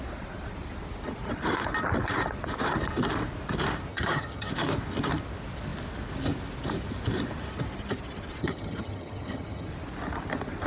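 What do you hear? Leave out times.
Metal hand trowel scraping and digging into dry, stony soil to loosen a garlic bulb: scattered clusters of faint scrapes and clicks.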